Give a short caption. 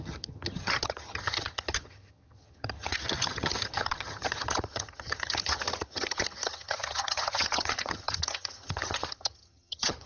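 Brown kraft paper being torn open and crinkled by hand, in irregular rustling rips.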